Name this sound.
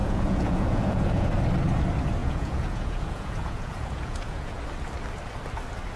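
rain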